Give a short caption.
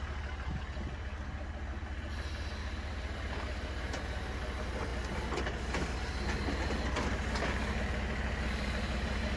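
Heavy diesel engine running steadily.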